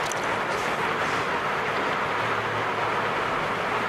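A steady, even rushing noise with a low hum underneath.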